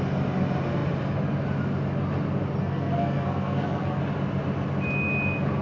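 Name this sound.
haul truck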